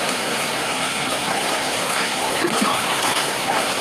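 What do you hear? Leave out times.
Shallow stream running and trickling over rocks close around the microphone.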